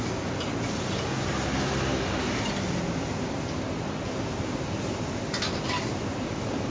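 Noodles and bean sprouts being stir-fried in a wok: sizzling over the steady rush of a gas wok burner, with a metal spatula and ladle scraping and tossing against the wok. A couple of sharper metal clinks come about five and a half seconds in.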